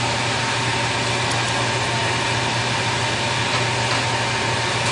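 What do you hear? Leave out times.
A steady mechanical hum with an even hiss and a thin steady tone above it, broken by a few faint ticks.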